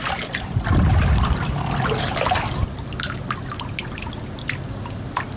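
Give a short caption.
Water in a small plastic backyard pool being stirred and splashed.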